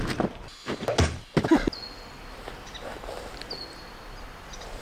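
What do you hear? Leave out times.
A run of short animal calls, among them a cow's moo, mixed with thuds and knocks of blows against a standing tackle bag.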